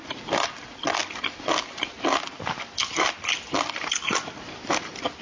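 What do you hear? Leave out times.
A person chewing crunchy food close to the microphone.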